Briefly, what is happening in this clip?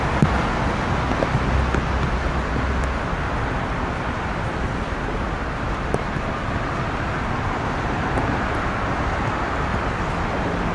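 Steady city traffic noise from cars on a wet road, an even wash of tyres and engines.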